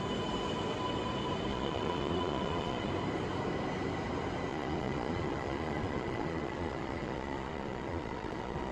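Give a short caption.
E2 series 1000 Shinkansen pulling out of an underground station: a steady rumble of wheels on rail under several steady whining tones from its Mitsubishi IGBT VVVF inverter and traction motors.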